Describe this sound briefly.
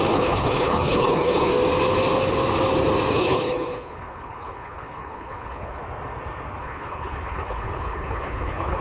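Jet engines of a Boeing 777 on final approach with gear down.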